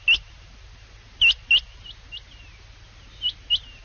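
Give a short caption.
Rain quail calling.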